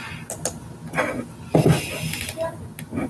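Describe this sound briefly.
Computer keyboard and mouse being worked.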